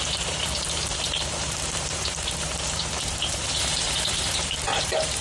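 Battered slices of long eggplant deep-frying in hot oil in a wok: a steady sizzle with many small crackling pops. There are a couple of sharper knocks near the end.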